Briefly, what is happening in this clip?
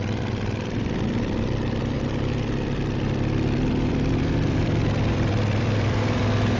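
Versatile 900 tractor's straight-piped diesel engine running loud and steady while it pushes deep snow with a front blade.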